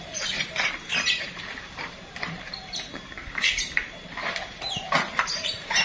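Short, high-pitched animal calls, chirps or yelps, repeating at irregular intervals, several of them with quick pitch glides.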